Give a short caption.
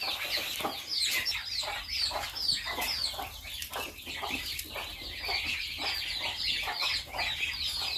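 Chickens clucking and chirping in many short, quick calls, over a faint low hum.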